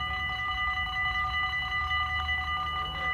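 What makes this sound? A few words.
crossing bell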